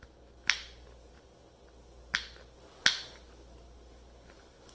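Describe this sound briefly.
Sharp, brief clicks from hands working a braided rawhide knot.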